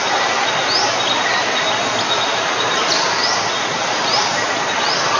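Forest ambience: a steady hiss of background noise, with a short high rising call repeated about once a second.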